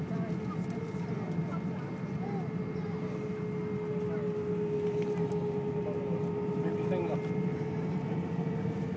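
Cabin noise inside an Airbus airliner taxiing: the jet engines' steady low hum with a steady whine held at one pitch, and passengers talking in the background.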